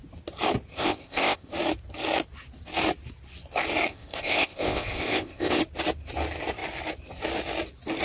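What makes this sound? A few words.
hair brushing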